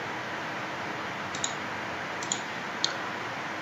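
About three faint computer mouse clicks over a steady background hiss.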